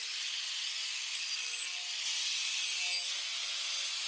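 DeWalt angle grinder with a carving disc grinding into oak, a steady, even hiss of abraded wood, with a slight dip about three seconds in.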